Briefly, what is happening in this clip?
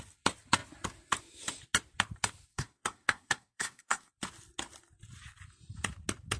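Lumps of quicklime being crushed with a hammer in a metal pan.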